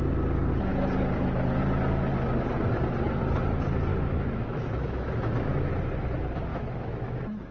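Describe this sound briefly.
Diesel engine of an Isuzu Forward dump truck running steadily close by.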